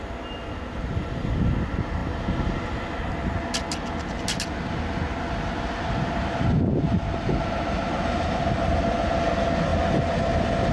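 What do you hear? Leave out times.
Class 232 'Ludmilla' diesel locomotive with its Kolomna 16-cylinder engine, hauling a train of tank wagons, approaching and passing: a steady engine drone with the rumble of wheels on rails, growing steadily louder as it nears.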